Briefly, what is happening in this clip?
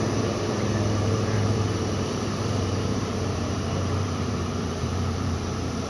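John Deere farm tractor's engine running under heavy load as it drags a weight-transfer sled down the pull track. Its steady note fades gradually as it moves away.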